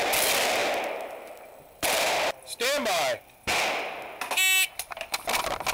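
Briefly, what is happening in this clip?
A competitor's firearm shooting at close range: loud, clipped shots, each with a short echo.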